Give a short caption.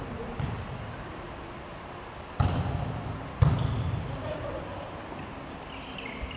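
A volleyball being struck by hands and hitting the hard court floor, sharp slaps scattered through the rally play, with players calling out and talking between hits.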